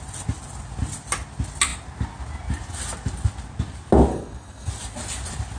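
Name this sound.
horseshoes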